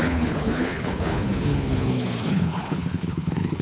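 Motorcycle engine revving, its pitch sliding down and back up, then settling into a fast, even pulsing near the end.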